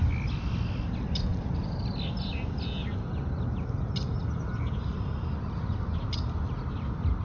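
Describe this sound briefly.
Birds calling and chirping in short separate calls over a steady low rumble of wind on the microphone.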